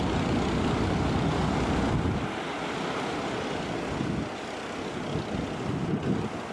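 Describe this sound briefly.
Ocean surf breaking and washing up the beach, a steady rushing with wind rumbling on the microphone.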